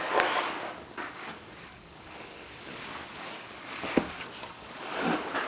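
Soft rustling twice, once near the start and again near the end, with a single sharp click about three and a half seconds in.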